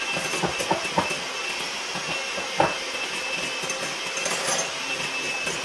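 Electric hand mixer running at a steady speed, whipping egg whites in a bowl: an even motor whine with a whirring hiss, and a few sharp clicks as the beaters knock against the bowl.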